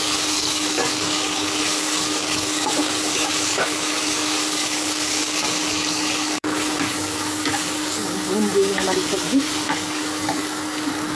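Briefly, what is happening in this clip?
Boiled potato pieces frying and sizzling in a steel pan while a spatula stirs them, scraping and clicking against the metal.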